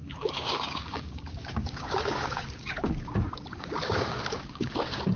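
A hooked redfish thrashing and splashing at the surface right beside the boat, in irregular bursts, with several short dull thumps in the second half.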